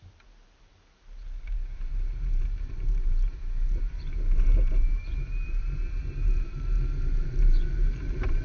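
Wind rumble on the microphone and road noise from a towed jet ski trailer rolling along tarmac behind a mobility scooter. It sets in about a second in and stays loud, with a thin whine rising slowly in pitch.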